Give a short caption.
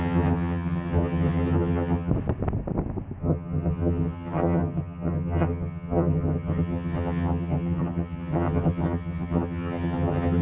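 Bus driving over a rough dirt road: a low engine and road rumble full of rattles and knocks, with wind buffeting the microphone at the open window.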